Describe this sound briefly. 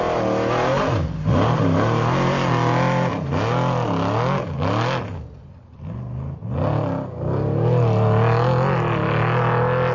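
Trophy truck engines revving hard as one desert race truck after another climbs past, the pitch rising and falling with the throttle.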